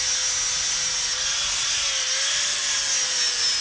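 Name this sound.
angle grinder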